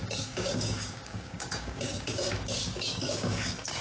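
Food frying in oil in a metal kadai, sizzling, while a spatula scrapes and knocks against the pan in quick irregular strokes.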